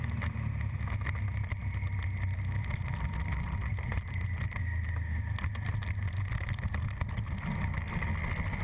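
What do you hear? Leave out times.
Suzuki SV650 racing motorcycle's V-twin engine at race pace, heard from on the bike.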